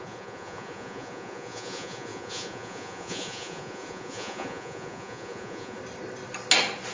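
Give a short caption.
Wood lathe running with a steady hum.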